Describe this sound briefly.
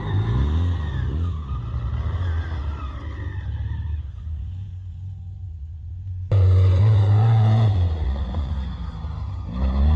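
ATV engine revving up and down while riding, its note rising and falling again and again.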